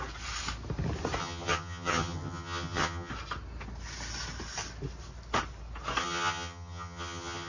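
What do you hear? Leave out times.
Scattered clicks and knocks of a frying pan, plates and cutlery being handled on a table as food is served, over a low steady hum.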